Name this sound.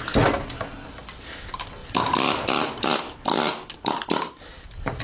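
air chisel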